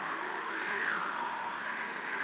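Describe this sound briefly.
Handheld immersion blender running steadily, its motor humming as the blade churns thin liquid in a steel pot to blend and thicken a stew sauce.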